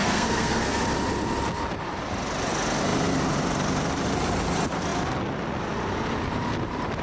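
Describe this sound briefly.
Go-kart motor running at speed on a lap of an indoor track, its pitch rising and falling as the kart speeds up and slows, with a couple of brief dips in loudness, likely from slowing for corners.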